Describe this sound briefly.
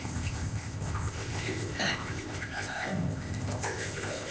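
Rice grains poured and swept over metal mandala-offering plates, a running patter of small rattles and clinks from several plates at once, over a steady low hum.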